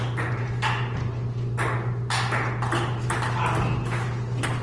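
Table tennis rally: the ball clicking sharply off paddles and the table in an even back-and-forth run, about two clicks a second, over a steady low hum.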